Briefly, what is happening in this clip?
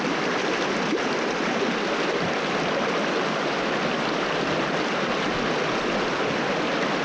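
A small, rocky creek running over stones: a steady rush of water.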